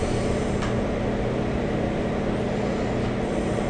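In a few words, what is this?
room hum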